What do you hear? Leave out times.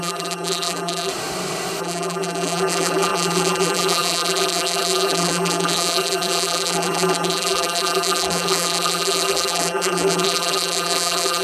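Mill-drill spindle running, spinning an abrasive rubber pad against a steel plate coated in abrasive paste to engine-turn rows of overlapping spots.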